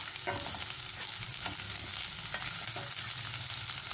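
Sliced onion sizzling in hot oil in a nonstick kadhai, stirred with a spatula that scrapes and taps against the pan several times.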